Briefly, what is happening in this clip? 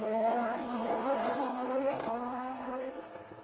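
Race car engines at a racing circuit passing by, their high engine note climbing in pitch as they approach and dropping as they go past.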